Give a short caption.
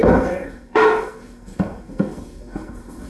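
Objects being handled and set down on a hard surface: a few knocks and clatters.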